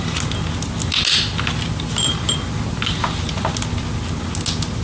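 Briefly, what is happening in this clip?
Plastic snap clips and adhesive of a Lenovo ThinkPad T470's display bezel clicking and crackling loose as the bezel is pried off the LCD panel by hand.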